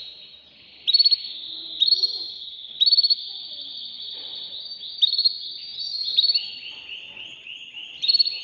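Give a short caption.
Canary singing.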